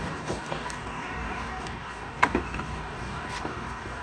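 A quiet garage with a few faint clicks and one sharp metallic click about two and a half seconds in, as metal engine parts are handled.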